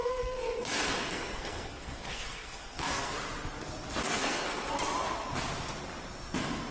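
Badminton rackets striking a shuttlecock back and forth in a rally, giving sharp hits about a second or two apart.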